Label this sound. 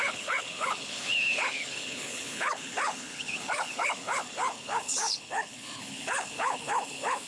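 dog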